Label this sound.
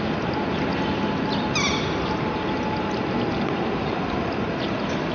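bird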